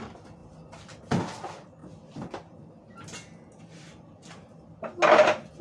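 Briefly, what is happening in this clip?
Kitchen clatter: irregular knocks and clinks of dishes, pots and cupboard doors being handled.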